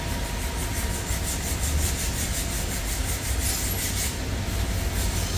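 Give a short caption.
Steady low rumble of workshop background noise.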